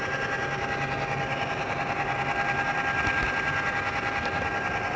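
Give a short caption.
HO scale model locomotive's small electric motor and gearing running steadily, heard from a camera riding on the train, with the wheels rattling along the track.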